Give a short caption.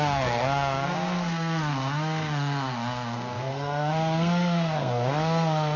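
Petrol two-stroke chainsaw cutting through a coconut palm trunk at high revs, its engine note wavering up and down as the chain bites into the wood.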